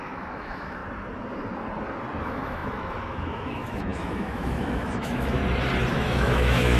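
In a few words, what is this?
traffic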